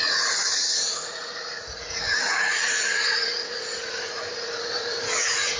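Pressure washer foam cannon spraying thick foam onto a car's body panels: a loud hiss that swells three times as the spray sweeps across, over a steady hum.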